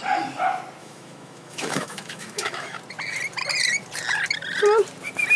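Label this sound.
parrot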